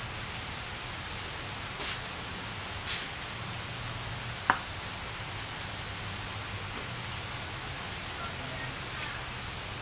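A steady high-pitched whine, with a few faint clicks about one and a half, two and a half and four and a half seconds in.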